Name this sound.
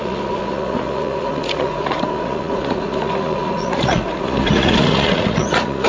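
sewing machine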